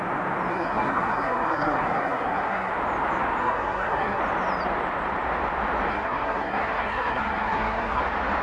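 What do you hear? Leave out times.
A steam-hauled train, a rebuilt Bulleid Pacific locomotive, running at speed on the main line: a steady rush of noise.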